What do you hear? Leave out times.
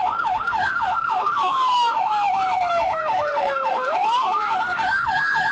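Two police sirens sounding at once.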